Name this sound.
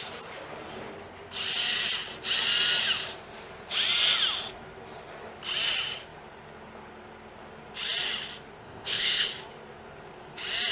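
cordless screwdriver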